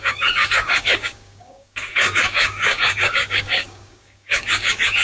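Potatoes being scrubbed by hand at the sink: faint, quick rubbing strokes, about six a second, in three short bursts.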